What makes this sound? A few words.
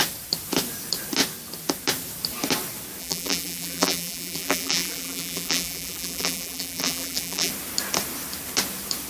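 punch needle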